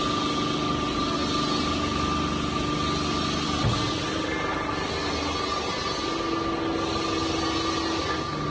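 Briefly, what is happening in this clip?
Hydraulic power unit running steadily with a steady hum, pumping oil through the hose to a two-stage hydraulic rescue ram as it extends against a load cell.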